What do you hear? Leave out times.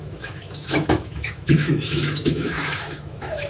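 Wet eating sounds of rice and curry eaten by hand: a run of short smacks and clicks from chewing and from fingers mixing the rice on the plate.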